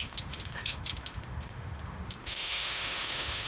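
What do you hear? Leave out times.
Yellow paste frying in hot oil in a stainless steel pot.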